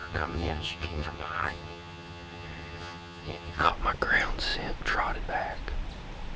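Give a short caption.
A man whispering close to the microphone, in runs of hushed words.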